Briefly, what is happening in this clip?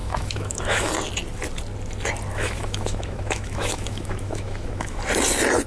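Close-miked eating: chewing and biting into glazed braised meat, many small clicks with a few louder bites, over a steady low hum.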